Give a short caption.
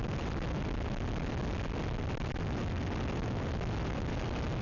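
Steady, loud rush of airflow and propeller noise on a microphone mounted on a radio-controlled T-6 Texan model plane in flight, with no distinct motor pitch standing out.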